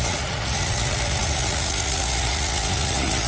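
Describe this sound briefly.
Mahindra 575 tractor's four-cylinder diesel engine running steadily.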